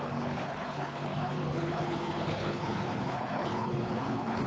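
Racing pickup trucks' engines running at speed around a short oval, several engines overlapping in a steady mix of engine notes.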